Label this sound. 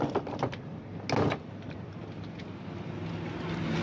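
engine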